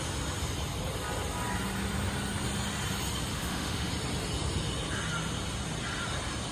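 Steady hum of distant city traffic, with no sharp sounds standing out.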